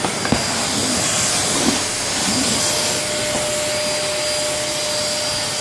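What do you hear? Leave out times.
Bagless cylinder vacuum cleaner running steadily with a thin whine as its floor head is pushed over a laminate floor, with a few sharp knocks along the way.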